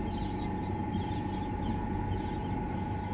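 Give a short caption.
Steady low rumble of a train rolling slowly along, heard from on board, with a constant high hum throughout.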